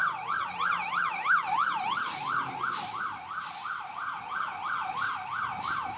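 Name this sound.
siren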